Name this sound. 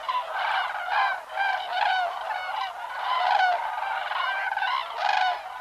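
crane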